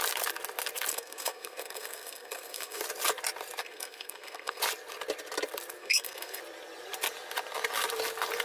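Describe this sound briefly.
Clear plastic shrink wrap being pulled and torn off a cardboard box: a dense, irregular crinkling and crackling.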